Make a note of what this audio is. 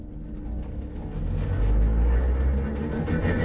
Soundscapes > Other
Railway Turntable
German railroad turntable from ERA III (steam era).